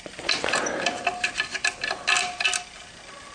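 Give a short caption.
Small metal parts clinking, tapping and scraping in irregular spells as a motor is unbolted from a welded metal frame.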